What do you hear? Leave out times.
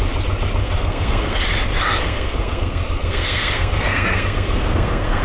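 Strong wind buffeting the microphone, a steady low rumble, with the Honda Transalp motorcycle's engine running underneath.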